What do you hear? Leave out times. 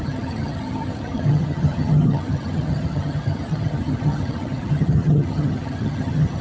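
Wind buffeting the microphone in irregular gusts over a steady low hum of ship machinery.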